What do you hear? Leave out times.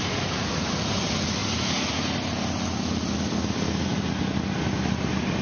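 Cruiser motorcycles riding past one after another at low speed, their engines running in a steady overlapping drone.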